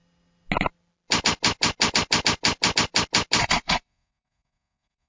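One click, then a quick run of about sixteen evenly spaced computer keyboard keystrokes, roughly six a second, as a short phrase is typed. The typing stops about four seconds in.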